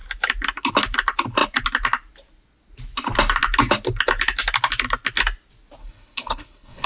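Fast touch-typing on the Freewrite 3rd Gen smart typewriter's mechanical keyboard: rapid key clicks in two runs broken by a pause about two and a half seconds in, then a few scattered keystrokes near the end.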